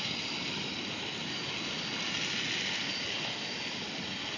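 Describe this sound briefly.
L'Oréal Professionnel Steampod 3.0 steam straightener hissing steadily as it releases steam while its plates glide down a section of hair, swelling a little louder now and then.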